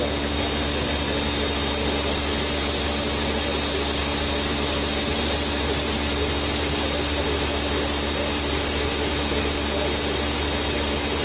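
Countertop blender motor running steadily, blending nut milk: an even whirr with a steady low hum and a thin high whine.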